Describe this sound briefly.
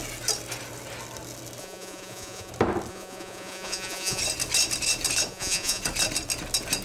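Wire whisk beating and scraping against a metal saucepan while milk is whisked into a flour-and-butter roux for a cheese sauce, with stretches of rapid ticking strokes.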